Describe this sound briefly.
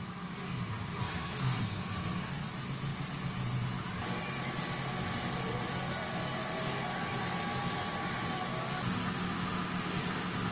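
Wabeco D6000 lathe running, its spindle driven by an inverter-fed three-phase motor through a belt countershaft: a steady running hum with a high whine.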